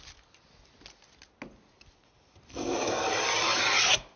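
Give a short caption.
Wooden No. 12 round moulding plane cutting a cove in a board.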